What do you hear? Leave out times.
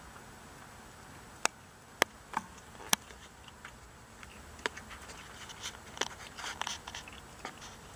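A kitten chewing raw catfish.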